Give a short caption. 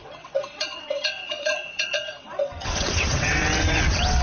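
Cowbells clanking and ringing now and then on grazing cows.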